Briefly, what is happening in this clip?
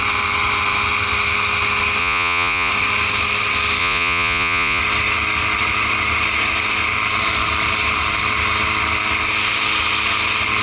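A Dominator gyroplane's engine and pusher propeller running steadily at cruise power in flight, heard from an onboard camera.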